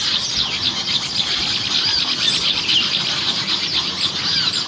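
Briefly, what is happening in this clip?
Many small birds chirping rapidly in a dense, steady chorus of high, short notes.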